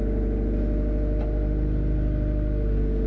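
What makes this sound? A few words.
excavator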